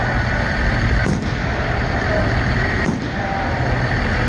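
Aerial fireworks going off: two sharp bangs about two seconds apart, over steady background noise.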